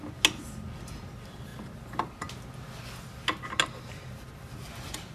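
A handful of light, irregularly spaced metallic clicks as an Allen key is fitted into and turned in the screws of a clay extruder's die holder, over a faint steady low hum.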